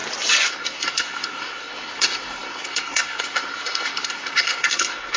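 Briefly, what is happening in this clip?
Scattered light clicks and taps as the bare LCD panel of an edge-lit LED TV, in its thin metal frame, is handled and set square on a cutting mat.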